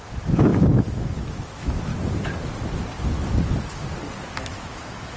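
Wind buffeting the camera's microphone: a steady low rumble with a louder surge about half a second in, and a few faint ticks.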